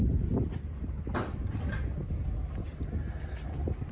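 Low, uneven rumble of wind buffeting the microphone, strongest at the start and easing off, with a couple of light knocks about half a second and one and a half seconds in.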